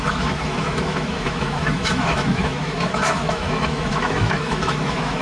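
Close-miked chewing of braised meat with the mouth closed: soft wet mouth clicks and crackles, with louder ones about one and a half and three seconds in, over a steady low hiss.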